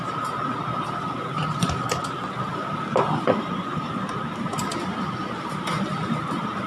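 A few sharp computer mouse clicks, the two loudest a third of a second apart about three seconds in, over a faint steady electrical whine.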